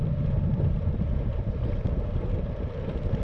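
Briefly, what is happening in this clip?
Steady rush of wind and road noise on a bike-mounted action camera while cycling in traffic.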